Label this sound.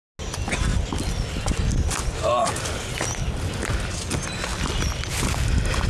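person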